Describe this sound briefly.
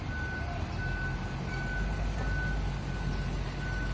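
Heavy diesel engines of a container reach stacker and a container truck running.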